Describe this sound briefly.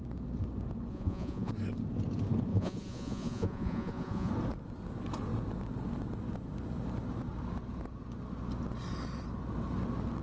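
Car engine and road noise heard from inside the cabin while driving a winding road: a steady engine hum under tyre and wind rush.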